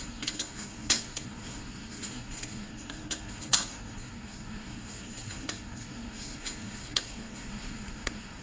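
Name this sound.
tape measure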